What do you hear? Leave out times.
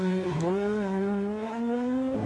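A rally car engine idling steadily with a fast, even throb.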